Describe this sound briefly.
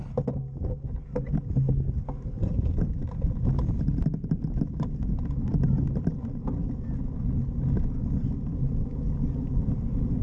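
Wind buffeting the microphone of a rider-mounted camera on a cyclocross bike, with a steady rumble and frequent rattles and knocks from the bike jolting over rough grass.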